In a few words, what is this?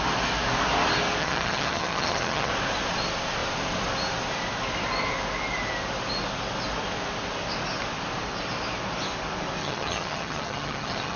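bird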